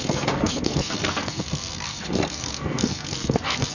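Fishing reel being cranked while fighting a fish, a rapid irregular mechanical clicking over a low steady rumble.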